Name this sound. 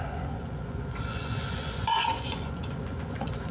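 cutlery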